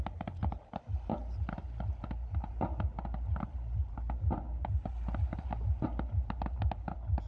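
Fireworks going off: a dense, irregular string of bangs and pops, several a second.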